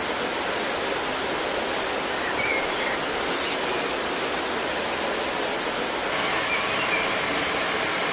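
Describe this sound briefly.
Steady rushing of water, with a thin steady high tone over it and a few faint short chirps scattered through.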